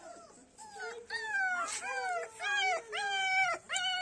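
German Shepherd puppy howling: a run of high cries starting about a second in, each falling in pitch.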